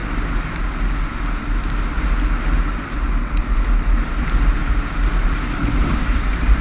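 Motorcycle running steadily at speed over a gravel road, with heavy wind buffeting on the microphone. A couple of sharp ticks about halfway through and near the end.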